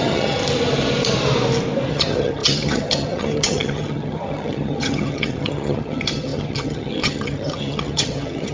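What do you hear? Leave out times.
A person chewing food close to the microphone, with many small irregular wet mouth clicks and smacks.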